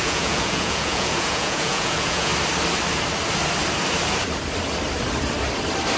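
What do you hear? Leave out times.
Strong wind with light rain.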